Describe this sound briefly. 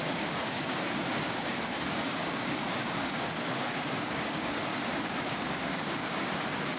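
Small waterfall pouring over rocks: a steady, even rush of falling water.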